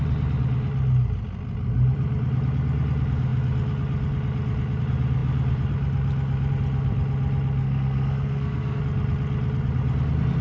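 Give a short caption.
Ford F-250's 6.0-litre Power Stroke V8 turbo-diesel running as the truck creeps along at low speed, heard from the driver's window.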